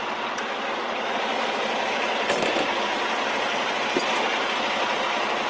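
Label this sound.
truck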